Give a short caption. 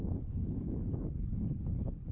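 Strong wind buffeting the microphone: a loud, uneven, low rumble.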